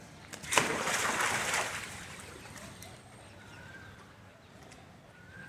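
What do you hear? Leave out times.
A monkey splashing into a small garden pond.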